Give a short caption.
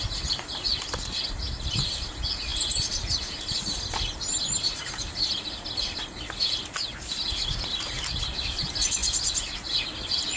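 Small birds chirping steadily in the background, with a few higher, quick chirps now and then. Faint rustles and creases of paper being folded by hand.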